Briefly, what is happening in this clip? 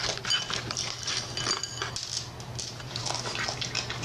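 A raccoon eating dry pet kibble out of a ceramic bowl on a hard floor: crunching and many small clicks and clinks of food and paws against the bowl, with a few louder rattling spells. A steady low hum runs underneath.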